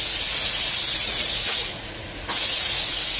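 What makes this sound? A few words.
spray gun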